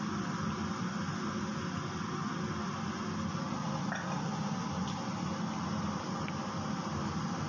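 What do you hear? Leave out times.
Steady hiss with a constant low hum from a stovetop pot of chicken cooking in tomato sauce, with water just added and the liquid bubbling.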